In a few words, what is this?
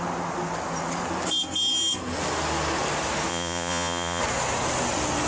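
traffic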